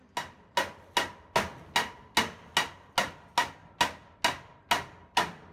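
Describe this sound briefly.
Hammer driving nails into wooden framing.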